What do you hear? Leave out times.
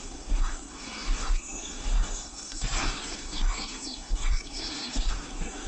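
Footsteps of a person walking on a dirt track, a steady thud at walking pace, with birds chirping around.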